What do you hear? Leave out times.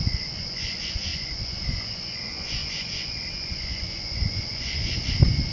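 Night insect chorus of crickets.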